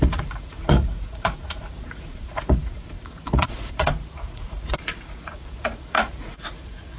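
Irregular light clicks and taps of small parts and a screwdriver against the display unit's sheet-metal housing as it is slotted together and screwed up, roughly one or two clicks a second.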